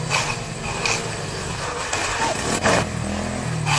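Small motorcycle engine running at low, steady revs, with a few short bursts of noise over it.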